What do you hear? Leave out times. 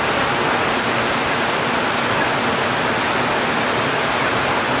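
Heavy rain falling steadily on dense foliage, an even, unbroken hiss.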